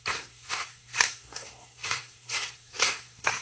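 Hand-held pepper grinder twisted over and over, grinding black pepper in a steady run of short grinding strokes, about two a second.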